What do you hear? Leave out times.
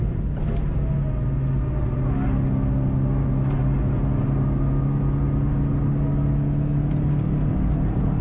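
VW Golf 7.5 GTI TCR's turbocharged four-cylinder engine under hard acceleration.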